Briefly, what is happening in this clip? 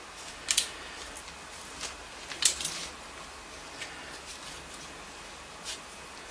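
Sparse light clicks and taps, about half a dozen.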